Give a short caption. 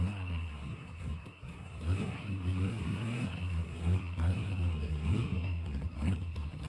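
A car engine running and revving hard.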